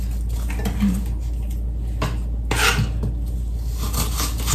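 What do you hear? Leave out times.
Kitchen knives cutting apple and cucumber on wooden chopping boards: irregular light knocks of the blades meeting the board.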